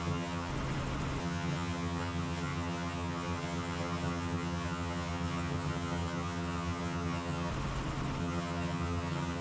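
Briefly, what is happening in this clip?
Helicopter in flight: steady, loud engine and rotor noise with a constant deep hum, unchanging throughout.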